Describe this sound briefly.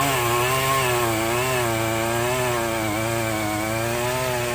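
Two-stroke Stihl chainsaw running hard while cutting firewood logs.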